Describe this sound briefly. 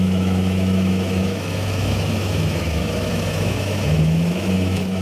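Rice combine harvester's diesel engine running hard as the machine works to climb out of a muddy ditch.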